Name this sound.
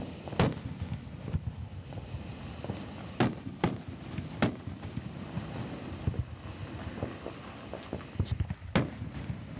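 fireworks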